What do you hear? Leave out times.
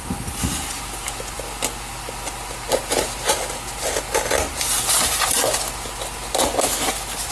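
A small cardboard box being handled and its packing tape cut open with a small blade: faint, scattered scrapes, rustles and light taps.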